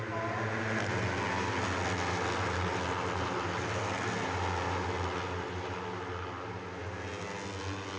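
400 cc sport production racing motorcycles passing at speed, their engines swelling to a peak about one and a half seconds in and then fading slowly away.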